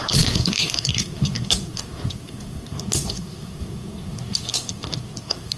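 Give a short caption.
Hard plastic toy parts clicking and knocking, with crinkling plastic, as a toy dinosaur is worked free of its plastic cage and packaging.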